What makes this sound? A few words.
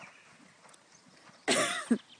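knocks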